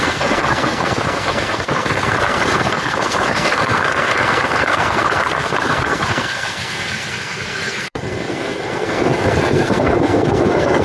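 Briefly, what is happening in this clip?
Express train running at speed, heard from an open coach door: the rumble of wheels on rail mixed with rushing wind on the microphone.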